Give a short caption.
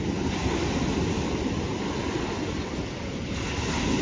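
Rough sea surf, stirred up by recent storms, breaking and washing ashore as a continuous rushing noise.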